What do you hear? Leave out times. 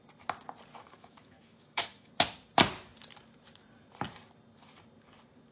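A kitchen knife cutting through cooked king crab leg shells and knocking down on a wooden cutting board: irregular sharp cracks and knocks, some in quick pairs or short clusters, with pauses between.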